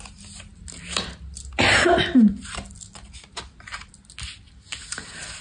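Soft rustles and light taps of tarot cards being spread and laid down on a cloth. About one and a half seconds in there is a single short cough.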